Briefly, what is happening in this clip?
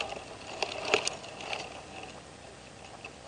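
Caged red-legged partridge decoy calling: rapid runs of sharp, clicking and chattering notes.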